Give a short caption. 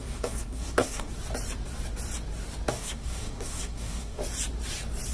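Paintbrush bristles swishing back and forth over a wet coat of Retique It liquid wood on a flat tabletop.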